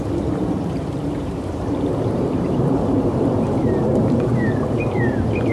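Flowing stream water, a steady low rushing. About three and a half seconds in, a bird starts a series of short, falling whistled calls.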